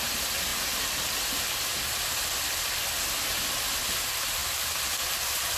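Ground Mexican chorizo with sofrito frying in a caldero, a steady, even sizzle that starts suddenly.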